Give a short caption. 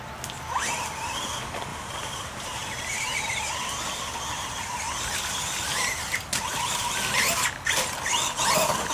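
Radio-controlled monster truck driving through mud, its motor and gears whining and rising and falling in pitch as the throttle is worked.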